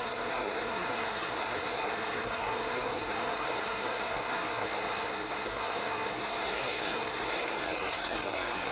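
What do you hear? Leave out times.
Phoenix Evolution 2600 electric RC glider in flight, heard from onboard: a continuous rushing noise with a faint wavering hum underneath.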